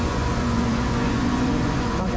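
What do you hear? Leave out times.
Plastic injection moulding machinery running with a steady hum and several constant tones.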